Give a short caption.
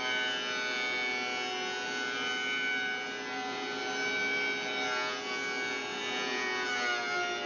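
Benchtop thickness planer running with its dust collector, planing reclaimed pine boards: a loud, steady machine whine made of several tones, some of which waver in pitch.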